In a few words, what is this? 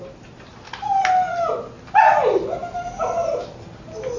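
clicker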